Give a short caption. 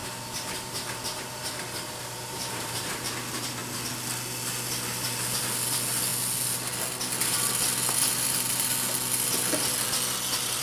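Spring detangler and feed machine running, with a steady hum and hiss.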